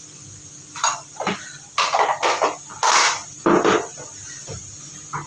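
Clatter of a wooden-handled spatula knocking against a bowl and a frying pan of clams in their shells being stirred: a run of sharp knocks over a few seconds, then a few lighter taps near the end.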